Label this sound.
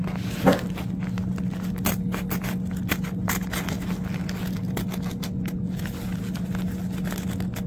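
scissors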